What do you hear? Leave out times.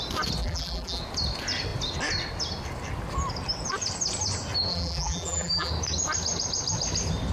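Mallard ducklings peeping in fast runs of thin, high notes.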